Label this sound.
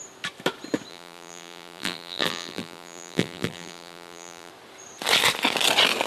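wood chopping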